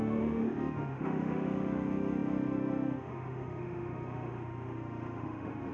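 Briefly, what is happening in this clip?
Bajaj Pulsar F250's single-cylinder engine and exhaust under way, pulling up through the gears.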